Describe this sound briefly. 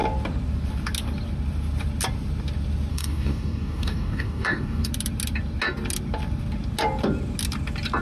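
Hand tools working on compressor mounting bolts: a socket ratchet and metal parts clicking and clinking at irregular intervals.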